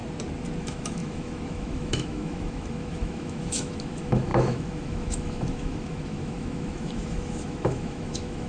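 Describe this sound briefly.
Eating crab and rice by hand: small clicks of fingers on crab shell and the plate.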